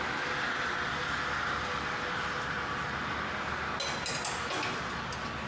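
A quick run of about five sharp clicks, a bit past halfway, as hands handle parts at the carburetor of a John Deere 212's Kohler engine, which is not running. Under them is a steady hiss of heavy rain.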